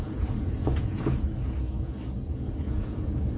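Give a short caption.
Ground beef cooking in its juices in a stainless steel skillet, with a faint steady sizzle. A wooden spoon stirs it, giving a few scattered scrapes and taps against the pan.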